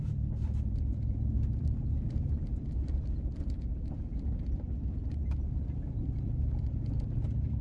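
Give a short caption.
Chevrolet Silverado pickup truck driving slowly over a rough dirt trail: a steady low engine and tyre drone with frequent clicks, knocks and rattles as the truck is jolted over bumps. It rides on old shocks and rear leaf springs, so it rides harshly.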